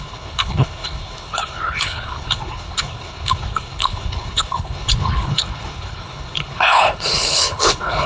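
Close-up mouth sounds of someone chewing grilled squid: irregular wet clicks and smacks. There are two louder hissing bursts, one about seven seconds in and one near the end.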